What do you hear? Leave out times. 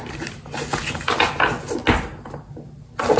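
Tarot cards being shuffled and handled by hand: a run of irregular papery rustles and quick snaps, in small clusters with short pauses between.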